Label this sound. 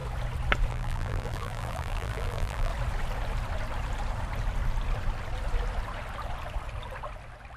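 stream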